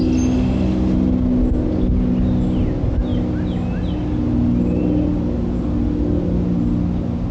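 A low, steady engine hum from distant machinery, drifting slightly in pitch, with a few faint bird chirps about one and a half to three and a half seconds in and a few soft knocks.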